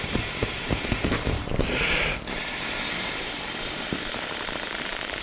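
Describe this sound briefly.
Air blown by mouth through the valve of a plastic inflatable.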